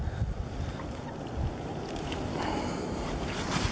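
Wind rumbling on the microphone, with water splashing as a hooked bass thrashes at the surface on the fly line and is pulled in.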